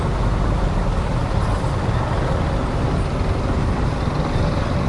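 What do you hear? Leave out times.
Road traffic driving over the rails of a level crossing: cars, a light box truck and motorcycles passing, their engines making a steady low rumble.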